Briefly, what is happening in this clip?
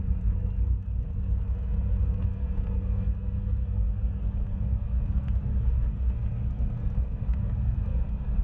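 A vehicle driving on a gravel road, heard from inside the cab: a steady low rumble of engine and tyres with a few faint clicks.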